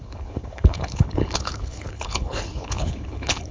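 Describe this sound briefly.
Close-up chewing and biting sounds of a person eating rice with chicken liver curry by hand: many short wet clicks and crunches. Fingers mixing rice and curry in a steel plate and bowl add soft squishing.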